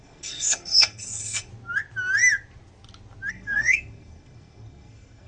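Indian ringneck parakeet giving two harsh screeches about half a second in, followed by two short, high, whistle-like warbling calls that bend up and down in pitch.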